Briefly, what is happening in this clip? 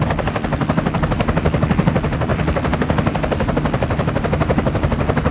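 Helicopter rotors beating with a fast, even chop over a steady low engine hum.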